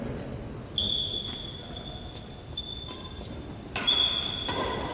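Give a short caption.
Badminton play in a large hall.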